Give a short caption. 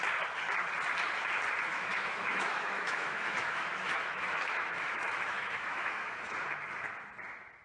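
Audience applauding.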